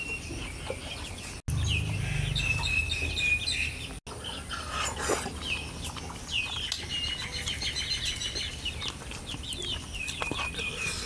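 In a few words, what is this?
rooster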